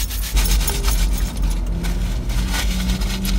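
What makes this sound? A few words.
eyeglasses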